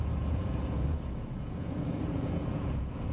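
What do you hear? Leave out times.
Ferry's engines droning steadily, heard aboard the moving boat.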